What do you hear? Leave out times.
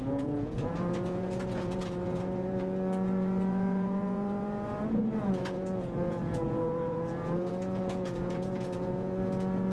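Rally car's engine heard from inside the cabin at full effort on a gravel stage. Its pitch climbs through the revs and drops sharply at each gear change, several times over. Gravel road noise and scattered ticks and clatters run underneath.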